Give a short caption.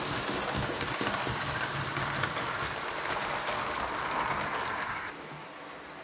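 OO gauge model train, a Manor-class locomotive hauling coaches, running along the track with a steady rolling rattle of wheels on rail.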